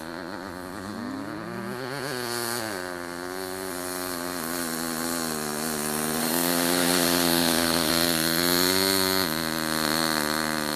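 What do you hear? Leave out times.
ENYA 19 two-stroke glow engine of a 1/8-scale RC buggy running under throttle, its pitch rising and falling again and again as it revs up and backs off.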